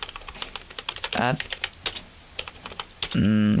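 Typing on a computer keyboard: a string of quick, light key clicks as text in a code editor is deleted and retyped.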